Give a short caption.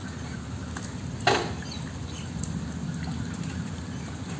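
Steady patter of rain and dripping water.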